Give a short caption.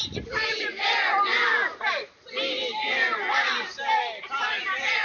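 A crowd of protesters chanting the slogan "Clean air now" in unison.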